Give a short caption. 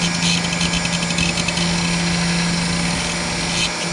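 Tormach 1100MX CNC mill spindle running steadily while an end mill cuts aluminium under coolant spray: a constant hum and whine with scattered crackles.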